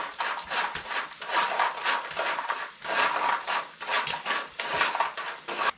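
Bacon and eggs sizzling and crackling in a cast-iron frying pan, a steady frying hiss full of small pops. It drops away suddenly near the end.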